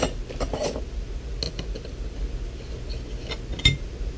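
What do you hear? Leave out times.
Old motorcycle clutch plates clinking as they are handled and slipped into a plastic zip-top bag, the bag crinkling, with scattered sharp metallic clicks throughout. A steady low hum lies underneath.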